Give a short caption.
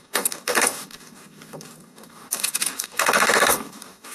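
Small metal clicks, taps and scrapes as the spindle nut, washer and hand tools are worked on a K5 Blazer's front wheel hub.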